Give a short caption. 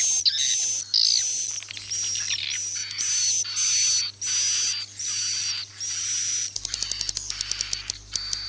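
Swiftlet roosting-lure call ('suara inap').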